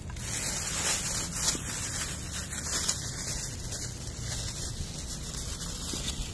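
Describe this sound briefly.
Two cats eating wet canned cat food from a bowl at close range: moist smacking, licking and chewing.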